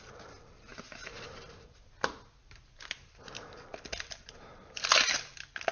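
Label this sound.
paper wrapper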